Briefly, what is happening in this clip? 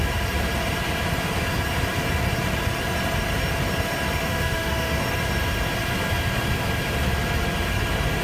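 UH-60 Black Hawk helicopter hovering, its twin turboshaft engines giving a steady whine of several tones over a low rotor rumble.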